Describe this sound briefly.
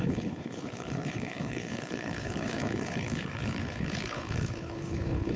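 Laser 150 four-stroke glow engine of a 1:6-scale radio-controlled Hawker Hurricane model in flight, a steady propeller drone whose pitch shifts a little as the plane passes.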